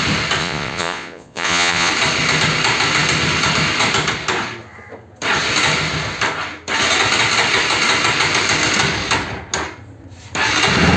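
Bajaj Pulsar NS200's single-cylinder engine being cranked on the electric starter in four long attempts with short pauses between them, then catching about 10 seconds in and running. This is the first start after the rat-chewed wiring harness was rejoined.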